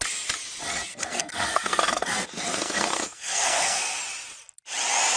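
A run of short, abruptly cut tool sounds: clicks and snaps in the first seconds, then a circular saw cutting through an insulated sandwich panel for a little over a second, stopping suddenly.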